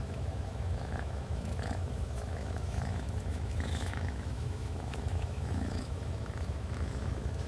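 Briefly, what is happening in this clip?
Kitten purring steadily, a low continuous rumble, with small scattered clicks over it.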